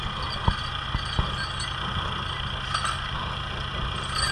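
An engine runs steadily while a steel chain clinks and knocks several times as it is handled, with a few dull knocks in the first second and a half and lighter clinks later on.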